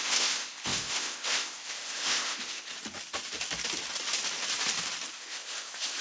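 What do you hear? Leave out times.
Packing material crinkling and rustling as it is pulled out of a cardboard box and crumpled, with a few light knocks.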